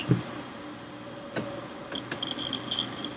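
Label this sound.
computer mouse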